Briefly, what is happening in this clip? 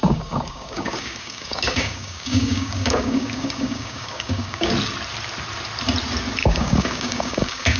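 Cut okra sizzling in hot oil in a frying pan, under a run of sharp knife strokes on a plastic cutting board as an onion is sliced.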